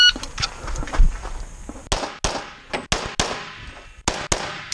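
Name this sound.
pistol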